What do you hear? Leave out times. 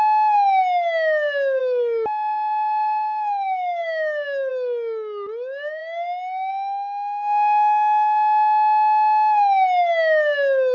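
Police car siren wailing.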